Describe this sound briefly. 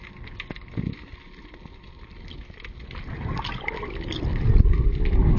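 Muffled underwater water noise on a submerged camera: low sloshing and gurgling as the water moves around it, with a few sharp clicks.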